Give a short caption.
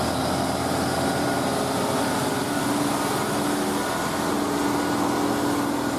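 Heavy diesel truck engines on the road. A Hino tractor unit hauling a container trailer runs past with a steady engine drone and fades away.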